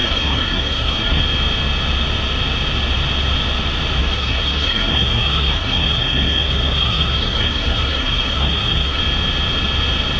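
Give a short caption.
Airbus H125 (AS350 Squirrel) helicopter in steady cruise, heard from inside the cabin: its single turbine engine and main rotor make a steady low drone with a high whine over it.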